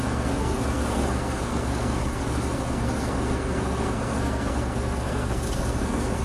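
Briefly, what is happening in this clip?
Opel Blazer SUV cruising at about 120 km/h, heard from inside the cabin: a steady engine drone mixed with road and wind noise.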